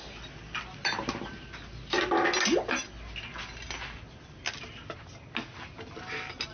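A hammer strikes a chisel once on a steel cleaver blank at the start, then steel clinks and scrapes for about a second a little after two seconds in as the blade and tools are shifted on the anvil, followed by a few light metallic taps.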